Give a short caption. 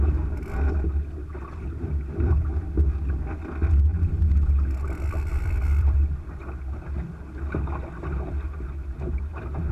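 Wind buffeting the microphone of a camera mounted on a Thistle sailing dinghy under sail, with water rushing along the hull.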